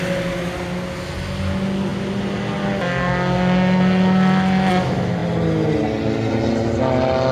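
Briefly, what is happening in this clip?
Several car engines lapping a wet track, revving up through the gears and dropping in pitch when the drivers lift or brake, often more than one engine at once.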